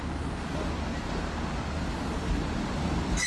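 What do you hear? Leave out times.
Irish Rail trains at a station.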